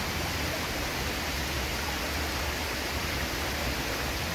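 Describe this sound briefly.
Steady rush of a shallow rocky forest stream.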